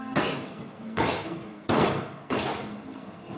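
Gloved punches and a kick landing on a hanging heavy punching bag: about six sharp thuds at an uneven pace, each with a short ringing tail.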